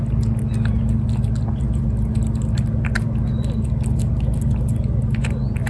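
Tabby cat eating wet cat food in gravy from a plate: irregular soft chewing and licking clicks, over a steady low hum.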